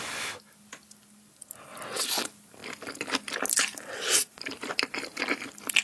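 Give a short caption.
Close-miked eating: a run of crunching bites and chewing of a sauce-coated battered hot dog and chewy tteokbokki rice cakes.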